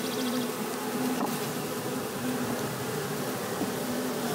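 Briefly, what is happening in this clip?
Honey bees of a queenless, drone-laying nucleus colony humming steadily on the open frames.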